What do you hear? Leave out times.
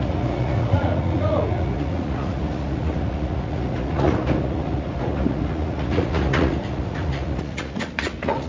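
Young dairy cattle mooing several times while they are penned and moved.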